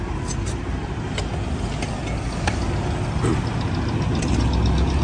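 Street traffic with motor vehicle engines running, swelling louder a little past the middle, and a few sharp knocks of hand tools striking rubble.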